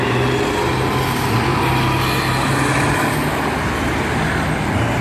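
Engines of several school buses racing around a figure-8 track, a loud, steady, overlapping engine hum.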